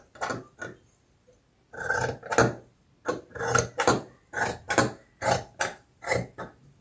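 Scissors cutting through lining fabric, a steady run of snips about two a second, with a short pause about half a second in.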